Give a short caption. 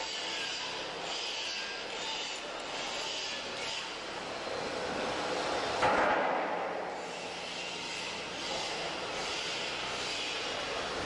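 Metalworking shop noise: a hand grinder cutting steel bar, with clinks and knocks of metal.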